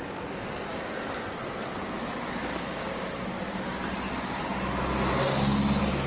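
Street traffic noise with a vehicle engine running at a low, steady hum. The hum grows louder over a few seconds, then stops abruptly near the end.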